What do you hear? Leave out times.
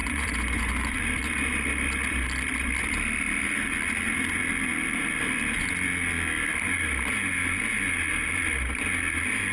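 125cc grass-track racing motorcycle engine running hard at race speed, heard close up from an onboard camera.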